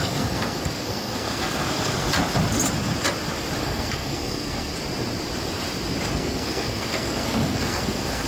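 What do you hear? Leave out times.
Heavy diesel trucks, among them a BharatBenz box truck, driving slowly past through muddy standing water, engines running and tyres splashing, with a steady low rumble. Several sharp clunks ring out as the trucks jolt over the broken road.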